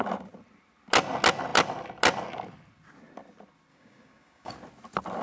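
Four sharp paintball marker shots, about a third of a second apart, between one and two seconds in.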